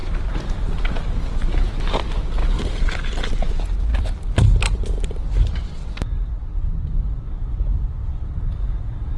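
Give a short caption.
Wind rumbling and buffeting on the microphone outdoors.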